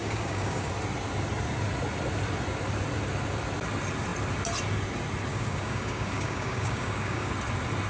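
Tofu and sauce being stirred in a wok with a spatula, with two sharp clinks of the spatula on the pan, one about four seconds in and one near the end, over a steady hum and hiss.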